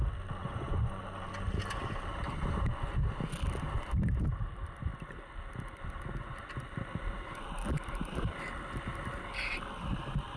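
Muffled underwater sound of a dog paddling in a swimming pool: irregular low thumps from its strokes and water sloshing over the submerged camera.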